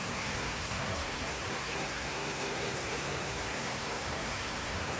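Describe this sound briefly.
Waterfall pouring down over rocks: a steady, even rush of falling water.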